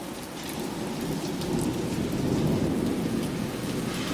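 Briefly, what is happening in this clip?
Thunderstorm: rain falling steadily, with two long rolls of thunder.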